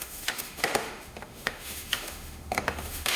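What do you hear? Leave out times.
Hand tools at work on a dirt bike being taken apart: scattered metal clinks and knocks.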